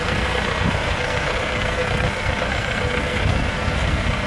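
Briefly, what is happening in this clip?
Open jeep's engine running steadily at low speed, a continuous low rumble.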